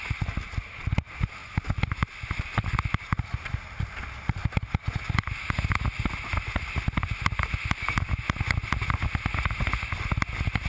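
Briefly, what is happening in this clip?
Wind buffeting the action camera's microphone with a rapid, uneven rumble, over water rushing and splashing against the hull of a Fanatic Falcon 104 windsurf board as it sails through chop. The noise stays loud and steady.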